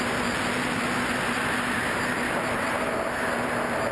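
A DeadCat quadcopter's electric motors and propellers in flight, heard from the camera on board: a loud, steady rush of prop wash and wind with a faint hum underneath.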